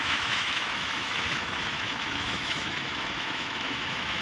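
Steady wind rush over the microphone mixed with the road noise of a motorcycle travelling at highway speed, an even hiss with no distinct engine note.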